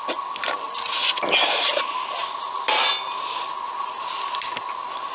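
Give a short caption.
A thin steel heat-sink plate handled on a mahogany tabletop and lifted away: light metallic clicks and a short scrape.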